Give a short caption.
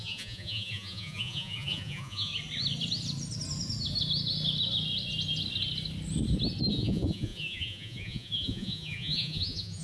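Many birds chirping and calling at once in a busy, continuous chorus of short high chirps and warbles. A steady low hum lies underneath, with a few dull thumps.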